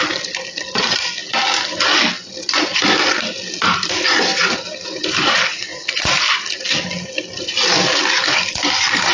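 A ladle stirring clams in their shells through a thick, wet masala in a pot: a run of irregular clinks and scrapes as the shells knock against each other and the pot.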